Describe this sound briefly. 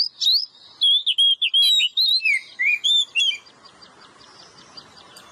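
Oriental magpie-robin (kacer) singing: phrases of quick, sweet whistled notes and chirps broken by short pauses.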